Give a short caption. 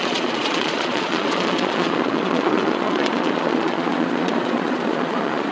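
Water spraying and spattering onto a car's windshield and body in an automatic tunnel car wash, heard from inside the cabin.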